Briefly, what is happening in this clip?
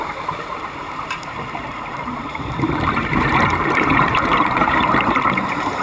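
Scuba regulator exhaust bubbling as the diver breathes out underwater.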